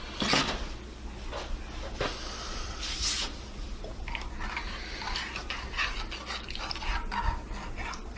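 Gloved hands rubbing and handling small items on a workbench: scattered light scrapes and rustles, one longer hissy rub about three seconds in, over a steady low hum.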